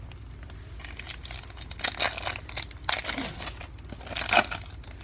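Shiny foil wrapper of a Panini Prizm basketball card pack crinkling and tearing as it is handled and torn open by hand, in several short irregular rustles, loudest about two seconds in and again near the end.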